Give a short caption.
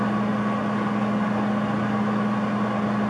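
A steady electrical hum throughout.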